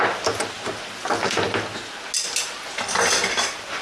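Steel F-clamp being loosened and taken off a wooden mould block: a series of metallic clinks and clanks from the clamp's bar and sliding jaw, with a short rattle about three seconds in.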